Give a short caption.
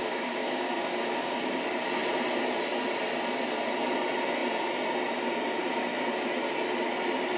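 Steady noise test signal played through a loudspeaker box to check its frequency response. It is a constant hiss, thin in the bass and unchanging throughout.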